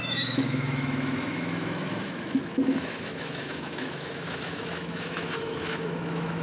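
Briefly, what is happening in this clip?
Street-food stall clatter.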